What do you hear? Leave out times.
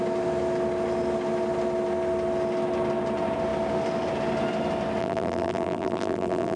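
Blanchard 20D rotary surface grinder running: a steady mechanical hum with two strong, unchanging pitched tones.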